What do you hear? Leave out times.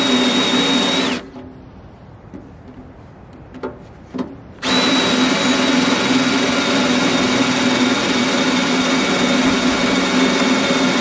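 Cordless drill with a step drill bit boring through the steel side plate of a tractor loader bucket.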